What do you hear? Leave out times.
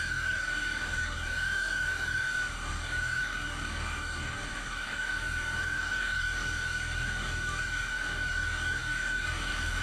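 MJX F639 coaxial RC helicopter's electric motors and rotors whining steadily, heard up close from its onboard camera, the pitch dipping and rising slightly with throttle, over a low fluctuating rumble.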